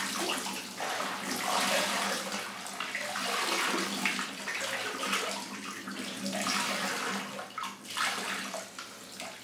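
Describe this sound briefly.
Water splashing and sloshing in a filled bathtub as a fur jacket is worked under the surface.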